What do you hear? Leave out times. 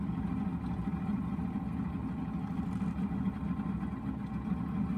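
Boston Whaler Outrage's outboard engine running steadily.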